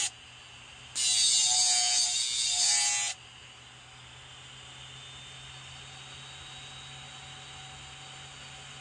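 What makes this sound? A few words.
disc sander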